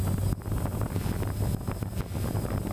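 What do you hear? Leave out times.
DJI Phantom quadcopter's motors and propellers buzzing loudly and steadily, picked up close by the camera riding on the drone. The pitch wavers up and down at times as the motors speed up and slow down while it manoeuvres, with some rushing air on the microphone.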